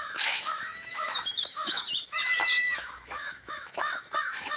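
Crows cawing over and over, a run of short calls that scold the hiker and dog passing through.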